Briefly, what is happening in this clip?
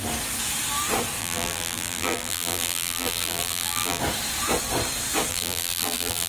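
Double Fairlie narrow-gauge steam locomotive Merddin Emrys starting away with a train.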